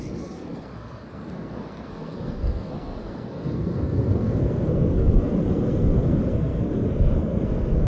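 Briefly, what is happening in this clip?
Wind buffeting the microphone.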